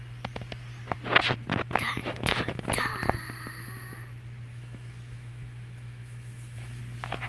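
Clicks and rustling of objects being handled, loudest in the first half, over a steady low hum. A brief high steady tone sounds about two and a half seconds in.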